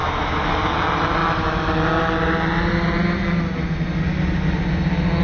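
Quadcopter's Tarot 2814 700KV brushless motors and propellers humming steadily in flight, the pitch drifting slightly as the throttle changes.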